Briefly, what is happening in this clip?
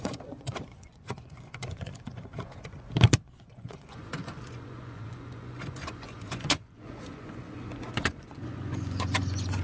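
Clicks, knocks and rattles of a BMW E39's plastic dashboard trim, glove box and wiring connector being handled and fitted back into place by hand.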